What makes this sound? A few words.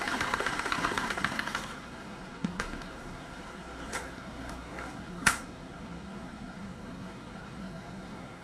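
sewing machine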